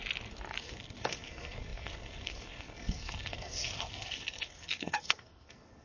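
Knobby mountain-bike tyre rolling over rough, gravelly tarmac: a steady crunching rumble with scattered clicks and rattles from the bike, and a few short squeaks near the end.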